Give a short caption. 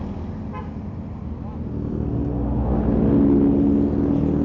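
Roadside traffic: motorcycles and cars passing by, their engine sounds swelling and fading.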